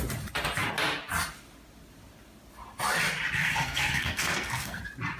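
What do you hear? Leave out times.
French bulldog puppy tussling with and dragging a large plush crocodile bed across a hardwood floor.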